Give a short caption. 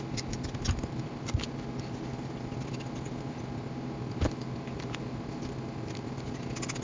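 A small hex driver and tiny screws clicking against a 1:28-scale RC car chassis as the aluminium shock mount is screwed on.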